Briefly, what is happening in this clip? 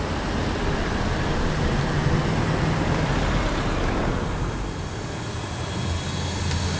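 A steady rushing noise.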